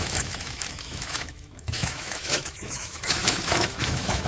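Plastic air-pillow packing and bubble wrap rustling and crinkling in irregular crackles as hands dig through a cardboard shipping box.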